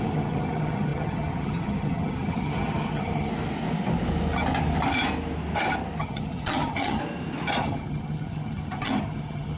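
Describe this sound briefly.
Tata Hitachi 200LC crawler excavator's diesel engine and hydraulics running steadily under load as it swings and digs.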